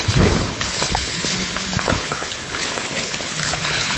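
Footsteps and a few knocks on a hard studio floor, with the loudest thump about half a second in.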